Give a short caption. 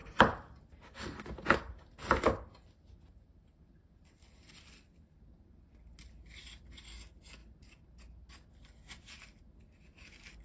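Large kitchen knife chopping through a whole kabocha squash on a wooden cutting board, giving a series of sharp knocks as the blade goes through the hard rind and hits the board. After these, softer scraping as the seeds are scraped out of a cut quarter.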